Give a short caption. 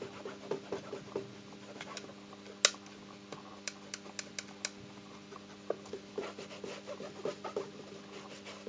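A sponge and cloth scrubbing and wiping the textured covering of an old tape recorder case by hand.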